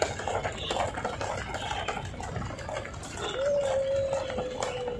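Small plastic wheels of a child's kick scooter rattling over the joints of paving stones, a run of light irregular clicks. About three and a half seconds in, a single held tone sounds for under two seconds, dropping slightly in pitch.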